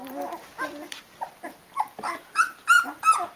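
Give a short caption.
Sixteen-day-old Rhodesian Ridgeback puppies whining and squealing over and over, calling for their mother to feed them.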